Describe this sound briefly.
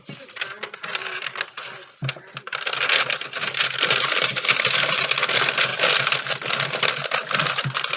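Newspaper liner being crumpled up by hand and pulled out of a plastic tub.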